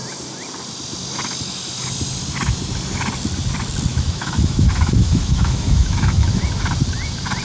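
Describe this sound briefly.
Trakehner gelding cantering on grass, its hoofbeats coming in a steady rhythm.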